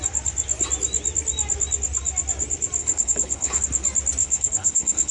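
An insect's steady, fast-pulsing high trill, with a short run of faint small-bird chirps about one and a half seconds in, over a low steady hum.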